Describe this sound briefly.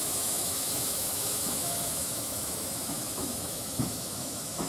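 LB&SCR A1 'Terrier' 0-6-0 tank engine hissing steadily with steam as it draws its train slowly out.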